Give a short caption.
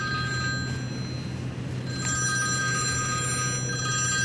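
A phone ringing.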